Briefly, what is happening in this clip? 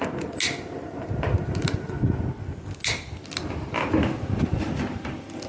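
Handling noise of a phone held close to the face, with hair brushing over it.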